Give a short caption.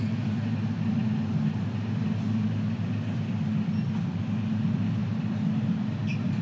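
Steady low droning hum of airport terminal background noise, with faint indistinct voices of people around.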